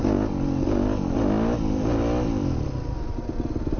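2010 Yamaha 250 YZF dirt bike's single-cylinder four-stroke engine blipped up and down repeatedly while the bike is held on its back wheel in a coaster wheelie, its pitch rising and falling about twice a second.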